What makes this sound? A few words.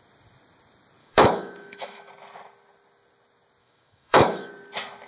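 pistol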